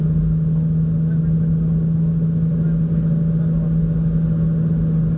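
BMW E36 328i's straight-six engine running at steady revs under way, heard inside the cabin as one held engine note over low road rumble.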